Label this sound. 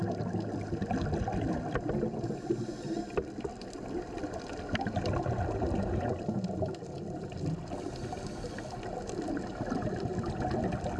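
scuba bubbles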